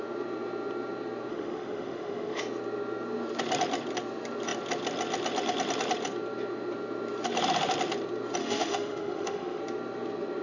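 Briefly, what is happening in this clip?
Singer 241-12 industrial lockstitch sewing machine stitching a folded leather strip.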